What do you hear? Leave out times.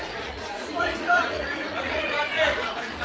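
Overlapping chatter of many voices talking at once, with no distinct sound other than speech.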